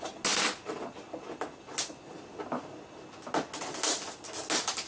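Sharp clicks and snaps of plastic as fingers pry up the edge of a curved monitor's glued-in LCD panel. There are about five of them spread out, the loudest about half a second in.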